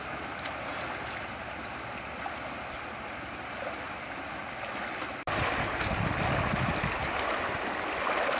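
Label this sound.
river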